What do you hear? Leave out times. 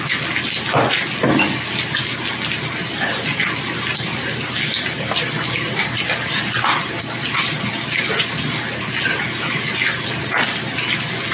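Pork belly sizzling steadily on a tabletop grill plate, a continuous frying hiss dotted with sharp crackles and clicks.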